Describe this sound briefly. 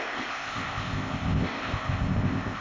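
Boeing 777-300ER's GE90 jet engines running loud on the landing roll.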